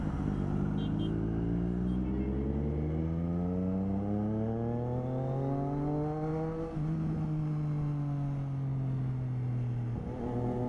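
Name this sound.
motorcycle engine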